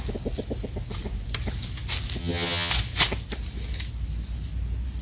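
Red junglefowl rooster clucking in a quick run of short notes, then dry leaf litter crackling and rustling as it walks and scratches through it.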